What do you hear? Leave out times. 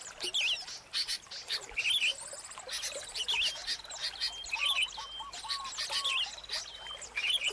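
Sooty-headed bulbuls singing.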